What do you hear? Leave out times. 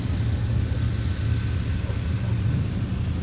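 Car engine idling, a steady low rumble with little change in pitch.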